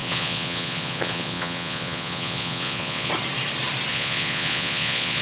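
Cubed chicken sizzling in hot oil in a frying pan. The sizzle jumps up just as the meat goes in and holds steady, with a few light clicks as it is stirred.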